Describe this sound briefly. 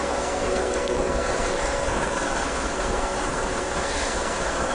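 Portable generators running steadily: a constant engine hum with a few held tones.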